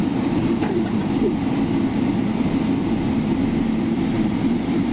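Steady low cabin rumble inside a Boeing 777-300ER taxiing after landing, with engine noise and the airliner rolling on the taxiway.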